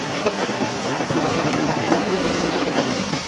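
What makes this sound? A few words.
wind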